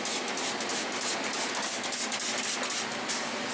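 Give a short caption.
Repeated sharp clicks from the piezo pilot igniter on a gas water heater's control valve, over a steady hiss.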